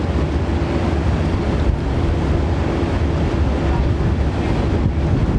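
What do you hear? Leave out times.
Steady drone of a passenger ferry's engines under way, with wind rumbling on the microphone and water rushing past the hull.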